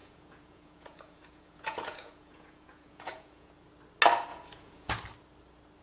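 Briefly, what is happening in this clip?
Scattered plastic clicks and knocks from a small Xinlehong RC car being handled and set down: about five separate taps.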